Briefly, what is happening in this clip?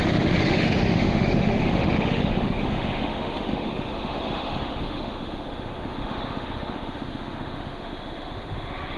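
Sikorsky UH-60 Black Hawk helicopter flying overhead, its rotors and turbine engines loud and steady. The tone sweeps down and back up as it passes.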